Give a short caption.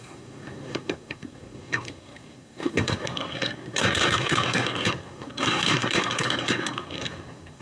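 LEGO bricks and Technic parts clicking and snapping together by hand in irregular clicks.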